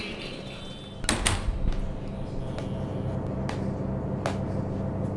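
Steady machine hum of an old elevator car, with a heavy clunk about half a second in and then single sharp clicks roughly once a second.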